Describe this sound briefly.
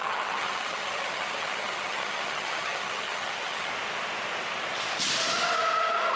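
Kendo sparring: four sharp cracks of a bamboo shinai striking armour, each with a shouted kiai.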